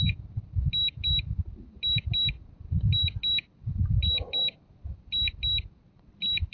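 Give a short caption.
DJI Mini 2 remote controller beeping during an automatic return-to-home on low battery: quick high double beeps repeating at an even pace. Wind gusts buffet the microphone underneath.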